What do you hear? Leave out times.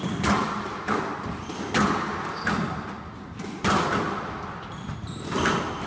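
Squash rally.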